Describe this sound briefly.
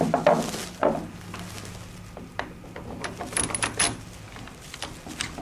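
Clear plastic model of a quick-jaw-change lathe chuck being worked by hand with a T-handle wrench: a string of irregular clicks, knocks and small rattles as the wrench is turned and a jaw is put back into the chuck.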